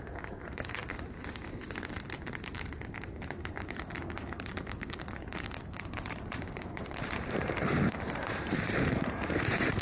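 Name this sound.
snow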